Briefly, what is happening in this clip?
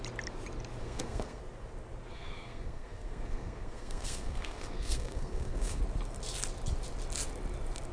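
Close-mic ASMR cleansing sounds: a damp cloth rubbed and dabbed against the microphone, giving an irregular run of soft crackling clicks.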